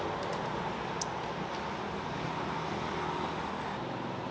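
Steady street traffic noise with an engine running nearby, with a few light clinks about a second in.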